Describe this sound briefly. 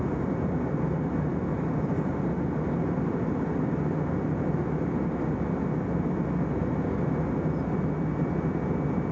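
Steady in-flight cabin noise of an Airbus A319-111 heard from a window seat beside the wing: an even rush of air and hum from its CFM56-5B5 turbofan engines.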